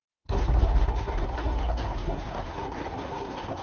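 Dead silence, then about half a second in a loud, steady low rumble with a dense noisy wash over it starts abruptly. It drops away just before the end: the opening sound of a film soundtrack.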